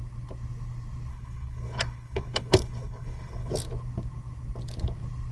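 A T30 Torx hand driver tightening a screw through a metal bracket into a plastic intake manifold: scattered small clicks and taps, the sharpest about two and a half seconds in, over a faint steady hum.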